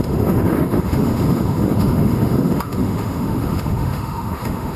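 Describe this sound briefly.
Wind buffeting a handlebar-mounted GoPro Hero 2 on a moving bicycle: a steady low rumble of rushing air and road noise, with a faint thin whine running through it.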